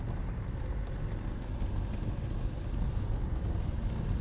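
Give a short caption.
Engine and road noise inside a moving vehicle.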